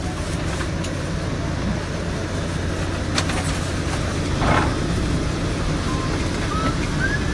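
Steady low rumble of a VIA Rail passenger train, with a sharp knock about three seconds in and a brief louder rush about four and a half seconds in. A few short high chirps come near the end.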